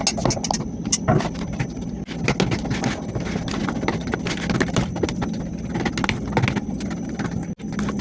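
A metal fork mashing soft boiled jiló in a plastic bowl, with irregular clicks and taps of the fork against the bowl, several a second.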